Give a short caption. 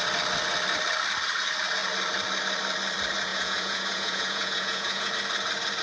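HO-scale model of a CSX ES40DC diesel locomotive running along the track, with a steady diesel engine sound.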